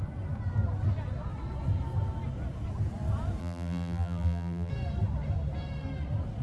Soundscapes > Urban
Climate Justice March – Gwanghwamun, Seoul
UID: KR-SEOUL-20250927-1500-001 Recorded during a climate justice march (2025기후정의행진) in central Seoul. The procession passes through Gwanghwamun and Sejong-daero with voices, whistles from traffic safety staff, laughter, horns, and surrounding traffic. Over the everyday noise of the Gwanghwamun area, voices and laughter, whistles and horns from traffic safety staff, and the overlapping footsteps of people moving together momentarily shift the rhythm of the city into a different tempo.